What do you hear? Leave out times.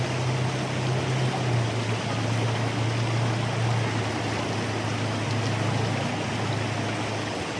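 Steady rushing of running water, like a stream.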